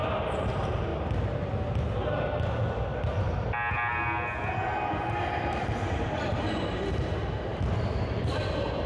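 A basketball bouncing on a hardwood gym floor, with players' voices ringing in the hall. About three seconds in, a loud electric buzzer sounds for under a second.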